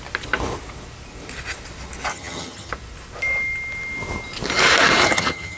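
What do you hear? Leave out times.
A large circuit board in its metal carrier being turned over by hand and set down on paper.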